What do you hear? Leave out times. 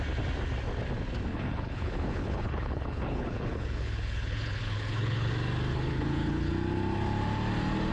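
Onboard sound of a BMW F850GS Adventure's parallel-twin engine running at road speed under a steady rush of wind and tyre noise.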